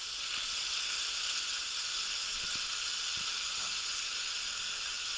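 Dental suction and air-water syringe hissing steadily as phosphoric acid etch is rinsed off a prepared tooth.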